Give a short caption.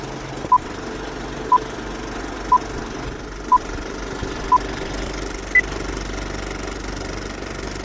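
Old-film countdown leader effect.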